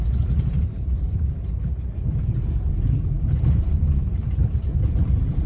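Daewoo FX116 bus's engine running as the bus drives, heard from inside the passenger cabin as a steady low rumble.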